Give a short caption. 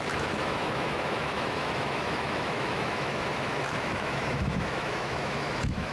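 Steady rushing of a large mountain waterfall.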